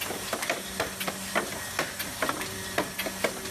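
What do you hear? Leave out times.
Vertical cartoning machine running.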